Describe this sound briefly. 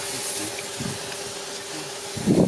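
Anti-moss treatment spraying from a nozzle on a long pole lance onto clay roof tiles.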